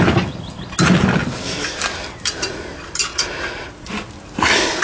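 A steel combination wrench clinking and knocking against the exhaust nuts and muffler of a 79cc Predator small engine as the nuts are worked loose. Sharp metal knocks come at the start, about a second in and again near the end, with lighter clinks between.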